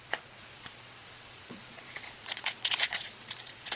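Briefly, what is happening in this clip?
Foil trading-card pack being crinkled and torn open by hand, a stubborn wrapper that resists opening.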